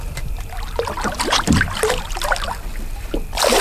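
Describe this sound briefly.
Water splashing and lapping against a small fishing boat.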